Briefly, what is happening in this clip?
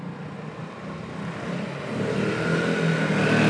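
A road vehicle passing close by in street traffic.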